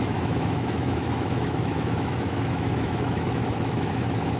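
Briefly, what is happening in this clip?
A sawmill's engine running steadily at idle, a constant low drone with no cutting load on it.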